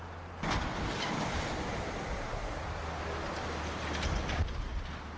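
Wind buffeting a camcorder microphone: a rumbling hiss that steps up suddenly about half a second in, with stronger gusts near the end.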